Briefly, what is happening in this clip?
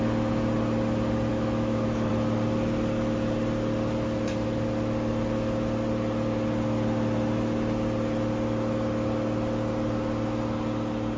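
Heavy truck diesel engine running steadily at a constant speed, as on a concrete pump truck working at a pour.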